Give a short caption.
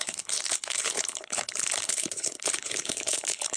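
Thin clear plastic bag crinkling and crackling as fingers pull it open and work a small toy out of it, a dense, continuous run of crackles.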